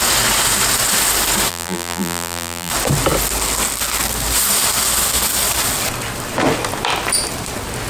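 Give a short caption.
Buchimgae (Korean green-onion pancakes) sizzling in hot oil on a flat griddle, a steady hiss. A metal spatula clicks and scrapes against the griddle several times as the pancakes are spread and turned.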